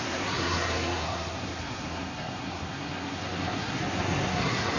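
Police motorcycles riding past close by one after the other, their engines running with a steady hum. The sound swells as each one passes, about half a second in and again near the end.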